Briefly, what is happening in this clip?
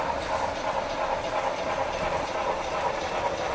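HO scale model trains running on a layout: a steady motor hum and fast clicking of small wheels over the track.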